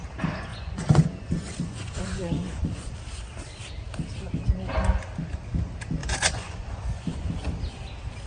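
A woman talking quietly now and then, with rustling and a couple of sharp crackles as large banana leaves are handled, one near the start and one past the middle.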